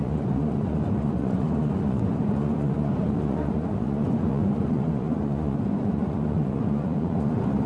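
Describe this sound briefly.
Cabin noise of a Boeing 747 on its landing rollout, spoilers raised.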